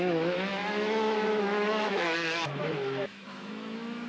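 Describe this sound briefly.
Lancia Fulvia HF rally car's V4 engine revving hard.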